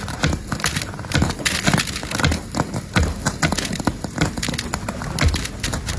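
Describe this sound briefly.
An egg sizzling and crackling in a frying pan under a heated Moai figure, with a steady hiss and frequent irregular sharp pops.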